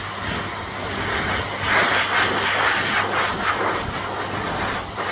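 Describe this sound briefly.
High-velocity dog dryer blowing a steady rush of air through its hose and nozzle into a dog's coat.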